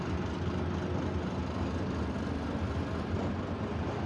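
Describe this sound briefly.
A heavy truck's diesel engine idling, a steady low hum.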